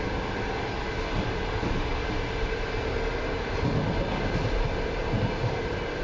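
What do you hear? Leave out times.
ET2M electric multiple unit running, heard from inside the carriage at the doors.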